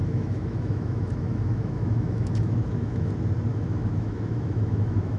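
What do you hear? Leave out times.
Car interior road noise while driving: a steady low rumble of engine and tyres on the road surface.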